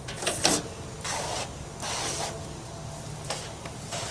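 Backpack sprayer wand spraying onto house siding in about four short hissing bursts, the loudest, with a few sharp clicks, about half a second in.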